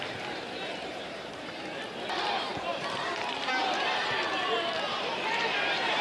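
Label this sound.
players shouting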